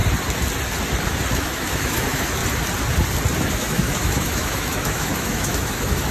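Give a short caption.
Heavy rain falling steadily onto the street and foliage.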